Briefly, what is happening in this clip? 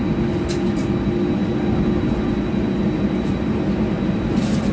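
Airbus A320's CFM56-5B turbofan engines running at taxi power, heard inside the cabin as a steady drone with a thin high whine.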